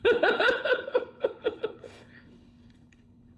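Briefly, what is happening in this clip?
Loud crunching of breaded crab balls being bitten and chewed close to the microphone.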